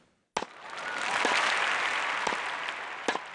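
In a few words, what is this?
applause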